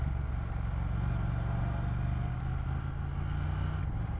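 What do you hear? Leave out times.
Motorcycle engine running at road speed, a steady low rumble.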